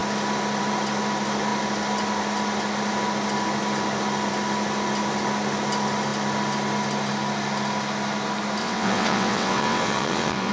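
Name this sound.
electric motor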